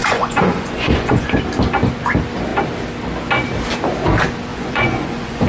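Sandhill crane's bill dipping into a tub of water with fish in it: faint, irregular small splashes, drips and taps, about a dozen over a few seconds.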